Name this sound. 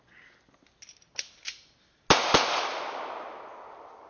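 explosion simulator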